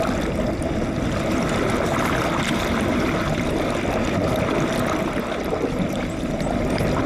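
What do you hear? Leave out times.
Water rushing past an underwater GoPro held on a boat hook from a moving yacht: a steady churning wash.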